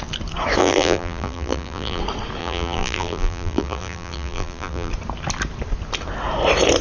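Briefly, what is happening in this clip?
Close-miked eating.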